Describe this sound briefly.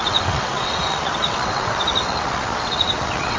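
Outdoor ambience.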